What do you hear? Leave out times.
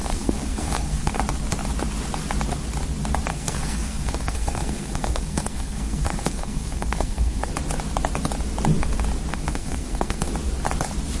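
Close-miked handling of small pebble-shaped soaps: a dense, continuous run of crisp taps, scratches and crackles.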